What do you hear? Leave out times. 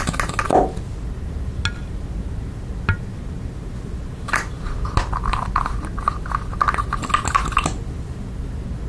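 Small plastic dropper bottles clicking and clattering against each other as they are handled, in two bursts of quick clicks.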